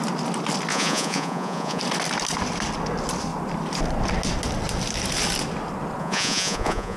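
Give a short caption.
Pruning saws cutting dead American elm branches, with dead wood cracking and snapping at irregular intervals.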